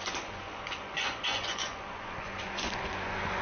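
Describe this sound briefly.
A taped cardboard shipping box being handled: scattered light taps and clicks.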